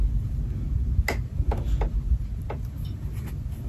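Fingers separating and handling a stack of pinked-edge cotton fabric squares: a handful of sharp clicks and light rustles, the loudest a little over a second in.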